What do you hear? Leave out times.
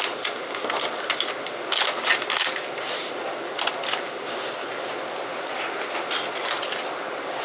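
Die-cut cardstock pieces being stacked and slid back into a clear plastic package.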